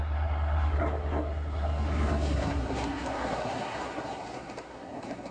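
A diesel-hauled CTrail commuter train passing at speed. The locomotive's deep rumble comes with a short horn blast about a second in, then the coaches rush by with wheel and rail clatter that slowly fades as the last car goes past.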